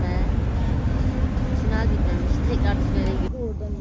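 Steady low road and engine rumble inside a moving Mercedes minibus in a road tunnel, with faint voices over it. About three and a half seconds in, the higher hiss drops away suddenly and the low rumble carries on.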